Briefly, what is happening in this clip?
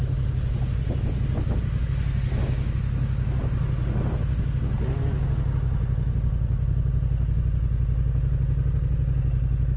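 2019 Yamaha MT-07's parallel-twin engine through a Yoshimura R77 carbon-fibre exhaust, running steadily at low revs for most of the stretch.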